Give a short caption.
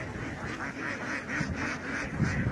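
A large flock of domestic ducks quacking continuously, many calls overlapping into a dense chatter.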